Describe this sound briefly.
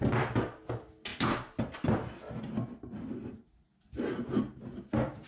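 Steel pipes and laminated plywood vise parts being handled and fitted together.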